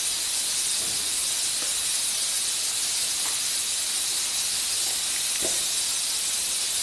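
Tomato, ginger and garlic masala sizzling in oil in a kadhai as it is fried down, a steady hiss with a few faint pops.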